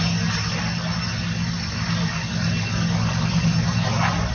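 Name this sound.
engine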